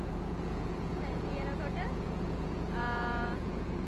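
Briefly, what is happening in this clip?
Steady low hum of a Tri-Rail double-deck commuter train idling at the platform.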